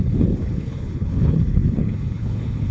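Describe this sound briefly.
Steady low rumble of wind and longboard wheels rolling fast on asphalt.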